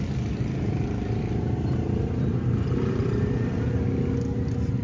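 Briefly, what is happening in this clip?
Steady low rumble of motorcycles and road traffic with voices mixed in, the ambience of a roadside street market.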